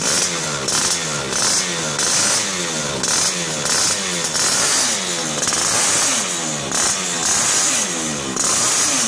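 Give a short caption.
Honda Dio SR two-stroke scooter engine with an aftermarket expansion-chamber exhaust, running at a steady idle.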